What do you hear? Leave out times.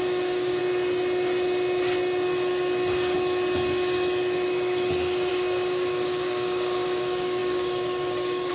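Wet/dry vacuum running with a steady motor whine and hiss. Its brush nozzle sucks dust from a gas furnace's burners and manifold, with occasional short rattles against the metal.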